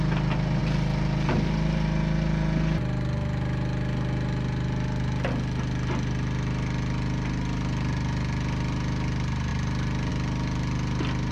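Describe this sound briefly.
A small engine running steadily in the background, its drone jumping abruptly to a different pitch a few times.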